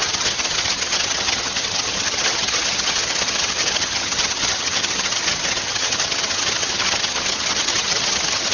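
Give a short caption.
Steady radio static hiss with a constant high-pitched whine, as recorded from the audio channel of an analog FPV video link.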